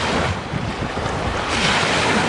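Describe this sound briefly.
Sea waves washing, with wind buffeting the microphone.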